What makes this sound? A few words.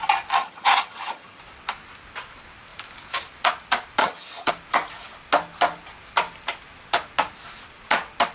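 trowel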